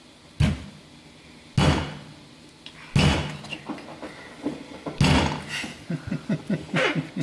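A hand striking a cornstarch-and-water mixture (oobleck) in a paper plate: four sharp, loud slaps about a second or so apart, then a quick run of lighter taps near the end.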